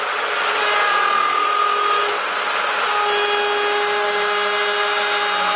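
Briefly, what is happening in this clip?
CNC router spindle running with a small end mill cutting a pocket in 6061 aluminium on an adaptive toolpath: a steady machining noise with several cutting tones that switch between pitches as the tool changes direction.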